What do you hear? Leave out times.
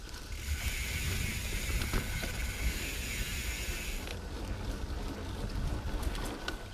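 Wind rumbling on the microphone of a mountain bike being ridden on a trail.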